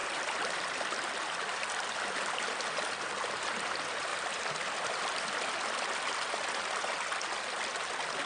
Stoumont, Belgium - Surface movement
Water sounds from the Amblève river running near Stoumont, in the Ardennes, Belgium.
Liège, Wallonie, België / Belgique / Belgien